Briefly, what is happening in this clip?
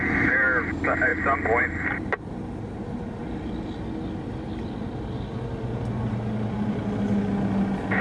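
Highway traffic at night.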